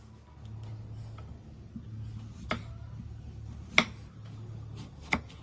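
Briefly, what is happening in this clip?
Knife cutting potato on a wooden chopping board, with sharp, irregular strokes.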